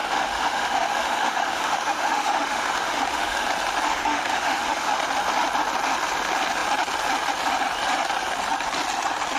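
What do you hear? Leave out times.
Plastic toy car's wheels rolling and grinding over rough stone, a steady scraping noise with no break.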